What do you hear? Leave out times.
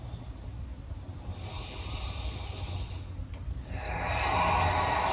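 A person breathing slowly and deeply in a yoga pose, quietly.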